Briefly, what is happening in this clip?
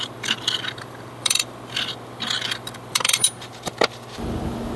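Light scrapes and clicks of metal handling at a small electric melting pot of molten pewter.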